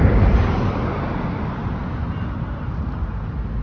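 Passing road vehicle: a rushing noise that fades over the first two seconds, over a steady low rumble.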